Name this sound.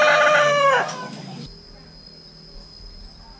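rooster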